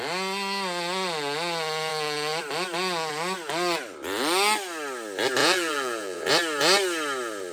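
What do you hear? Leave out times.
McCulloch SP81 two-stroke chainsaw cutting through a big log, its engine running hard at high revs with the pitch dipping and climbing again and again as the chain bites into the wood.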